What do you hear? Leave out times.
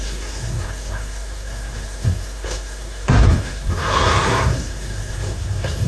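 Off-camera kitchen handling.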